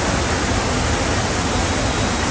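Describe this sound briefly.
Steady rush of falling water: heavy rain pouring down together with the jets of an outdoor fountain splashing into its basin.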